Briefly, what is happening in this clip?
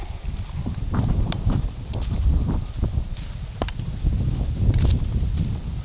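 Footsteps on a dry, leaf-littered dirt trail, falling in a steady walking rhythm, over a continuous low rumble on the microphone from the moving camera.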